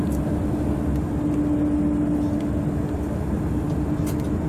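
Tour coach driving at speed, heard from inside the cabin: steady engine and road noise with a constant low hum.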